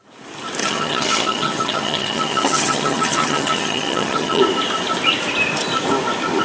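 Natural rainforest-clearing ambience of calling insects and birds, fading in at the start. A fast, even pulsing call runs throughout, with short higher calls repeating about once a second and one brief louder sound about halfway through.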